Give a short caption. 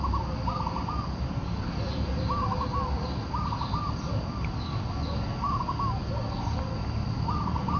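A bird calling over and over.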